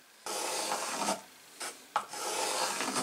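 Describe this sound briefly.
Pencil lead scratching across an oak board in long strokes as it traces the outline of a wooden hammer handle.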